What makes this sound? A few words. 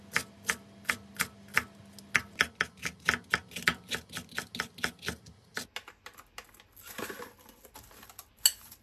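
knife chopping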